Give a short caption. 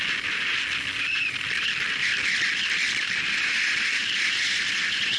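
Steady hiss of wind and road noise from a moving motorcycle in traffic.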